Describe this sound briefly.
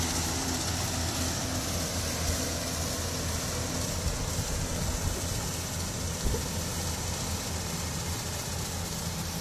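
Yanmar AW70GV crawler combine harvester's diesel engine running steadily under load as it cuts rice and crawls through deep mud. The sound fades gradually as the machine moves away.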